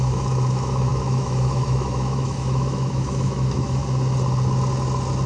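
Diesel engines of JCB 3DX backhoe loaders and a John Deere tractor running together, a steady low engine hum that holds an even pace and level.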